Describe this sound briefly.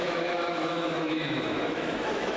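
Voices of a crowd and officials echoing in a sports hall.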